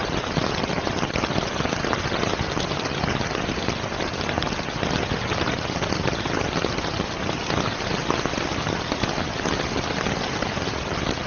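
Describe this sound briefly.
Steady rain falling on the jungle undergrowth around the tent.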